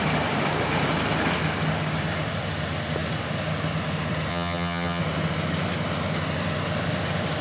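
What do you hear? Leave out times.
Vintage farm tractor engine running steadily under load while pulling a mounted corn picker through standing corn, over a broad rushing noise.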